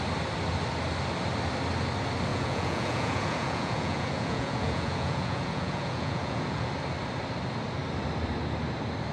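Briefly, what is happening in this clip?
JR Hokkaido KiHa 40 and KiHa 150 diesel railcars moving off past the platform. The diesel engines run under load with wheel and rail noise.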